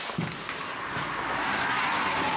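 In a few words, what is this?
footsteps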